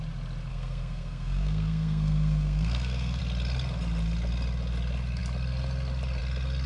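Jeep engine running under throttle as it drives down a sand bank into shallow river water. The engine picks up about a second in, then holds steady. From about two and a half seconds in, water splashes around the tyres.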